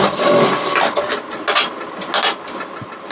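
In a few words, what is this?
sewing machine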